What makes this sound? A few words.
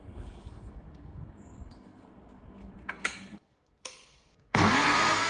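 blender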